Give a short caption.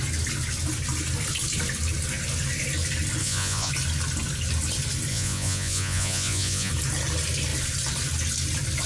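Shower running: a steady spray of water in a small tiled stall.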